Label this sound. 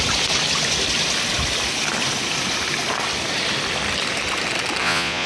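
stream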